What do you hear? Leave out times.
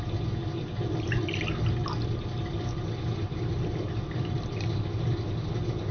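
Milk poured from a plastic jug into an aluminium saucepan.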